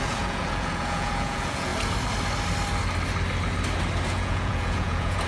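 Mobile crane's heavy diesel engine running steadily while it holds a suspended load, the engine getting louder a little past halfway through.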